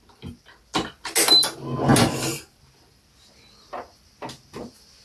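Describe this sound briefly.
Badminton racket stringing work on a stringing machine: irregular sharp clicks and knocks.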